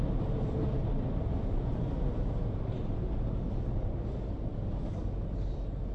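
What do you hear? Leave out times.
Engine and road noise of a moving vehicle heard from inside its cab: a steady low rumble while driving.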